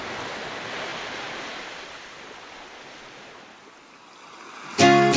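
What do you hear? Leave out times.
Sea wash of small waves at the shore, a soft hiss that swells and fades.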